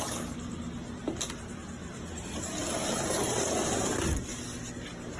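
A single sharp knock about four seconds in, over low rustling, with a couple of fainter clicks.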